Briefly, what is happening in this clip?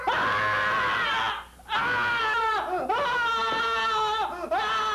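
A man screaming.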